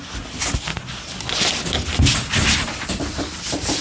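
Handling noise of a phone and its cabled microphone being picked up and moved: irregular rubbing and rustling with small knocks, and one louder knock about two seconds in.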